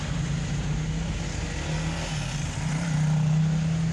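A vehicle's engine running as it drives slowly down a street, a steady low hum over street noise that swells and rises slightly about two and a half seconds in.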